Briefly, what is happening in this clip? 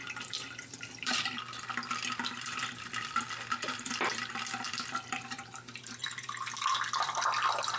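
Thin stream of tap water from a bathroom faucet splashing into the sink basin and drain.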